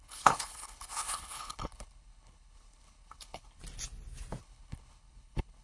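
Crafting sounds at a table: a sharp knock about half a second in, a short rustle of ribbon and packing, then scattered light clicks as scissors snip a satin ribbon.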